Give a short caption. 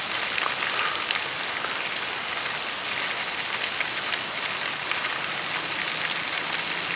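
Pond fountain spray falling back onto the water: a steady splashing hiss like rain on a surface.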